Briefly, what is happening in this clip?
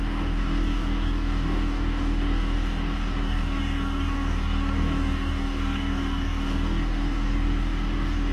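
John Deere 1025R compact tractor's three-cylinder diesel engine running steadily while the front-loader hydraulics lift the mower deck. Its note shifts briefly a few times.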